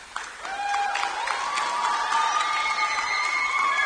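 Arena audience clapping and cheering, with a few long held cheers over the clapping.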